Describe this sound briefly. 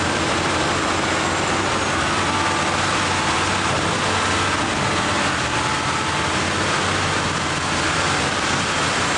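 Heavy diesel engines of a dump truck and earthmoving machines running steadily, a deep, even drone that hardly changes.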